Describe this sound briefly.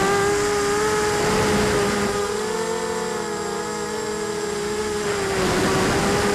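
Tarot 250 mini quadcopter's brushless motors and 5030 props whining, heard through its onboard camera, the pitch wavering with throttle. Several swells of wind rush on the microphone.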